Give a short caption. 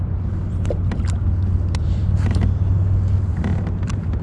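A steady low rumble that slowly grows louder.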